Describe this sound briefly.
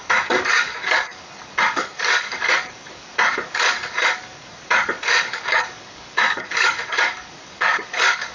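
Nerf foam-dart blaster being cocked and fired over and over.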